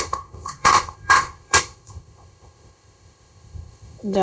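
A metal spoon knocking against the rim of a metal pot: four sharp clanks in under two seconds, the middle two the loudest.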